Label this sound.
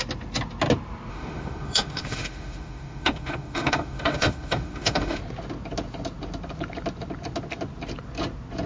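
dashboard trim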